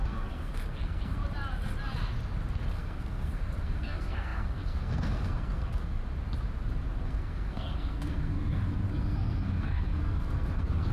空軍一村, Hsinchu City - small Park
in the small Park, Childrens play area, small basketball court, Binaural recordings, Sony PCM D100+ Soundman OKM II